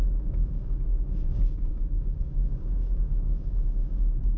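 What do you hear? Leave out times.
A car driving along a road: a steady low rumble of road and engine noise with no break.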